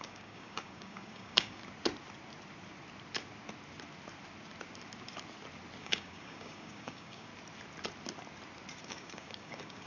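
Two small dogs gnawing on elk antler chews: irregular sharp clicks and cracks of teeth on antler, the loudest about a second in.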